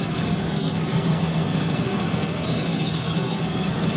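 Helicopter cabin noise in flight: a steady low drone from the engine and rotor over rushing air. A thin, high-pitched whistling tone comes and goes over it, in short pieces and one longer stretch about three seconds in.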